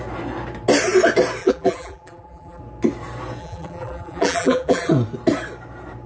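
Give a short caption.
A woman coughing in two short fits of several coughs each.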